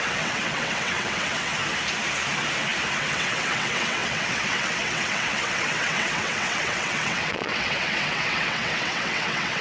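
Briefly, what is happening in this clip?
Heavy cyclone rain falling steadily.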